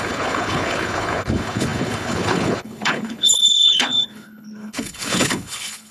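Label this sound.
truck engine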